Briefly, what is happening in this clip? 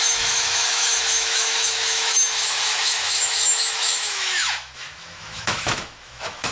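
High-speed rotary grinder, of the die-grinder kind used for porting a cylinder head, grinding steadily.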